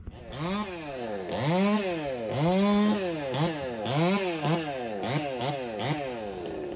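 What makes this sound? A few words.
chainsaw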